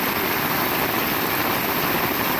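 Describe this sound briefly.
Heavy rain falling in a steady, unbroken downpour.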